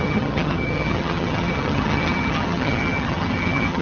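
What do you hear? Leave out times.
Yanmar ViO80 excavator's diesel engine running steadily as the machine tracks and works.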